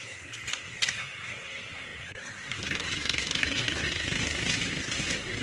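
A few sharp clicks in the first second. From about three seconds in, a motor engine runs steadily nearby.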